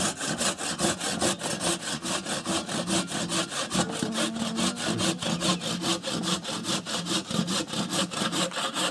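Izhevsk crosscut hand saw cutting wood with quick, regular strokes, stopping near the end.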